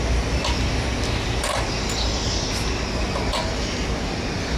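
A few sharp clicks and taps, about five spread unevenly over several seconds with the loudest about halfway through, from hands working loose the front cover panels and their fasteners on a Scania G 410 truck cab. A faint low hum runs underneath.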